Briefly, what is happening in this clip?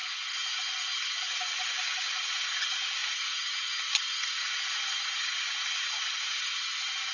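A steel hand-plane part rubbed back and forth on abrasive paper to flatten it: a steady, thin, scratchy hiss with a few sharp clicks.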